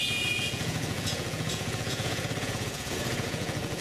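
Auto-rickshaw engine running with a steady, fast putter, heard from the passenger seat, with street traffic around it.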